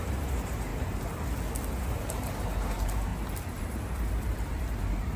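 Steady outdoor noise: a hiss over a low, fluctuating rumble, with a few faint ticks.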